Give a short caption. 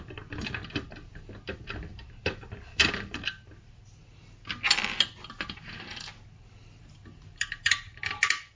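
Small metallic clicks, clinks and scraping of screws and a hand screwdriver working on a floor fan's metal cross base and pole.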